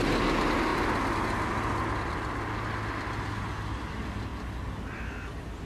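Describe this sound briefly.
Turboprop engines of a pair of Pilatus trainer aircraft landing in formation and rolling out, a steady low drone.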